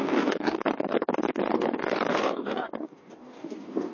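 Wind buffeting the phone's microphone in gusts. It is heavy for about the first two and a half seconds, then eases off.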